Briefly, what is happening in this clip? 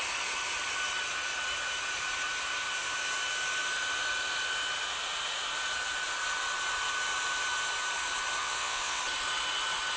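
Small handheld hair dryer blowing steadily, with a faint high motor whine under the rush of air.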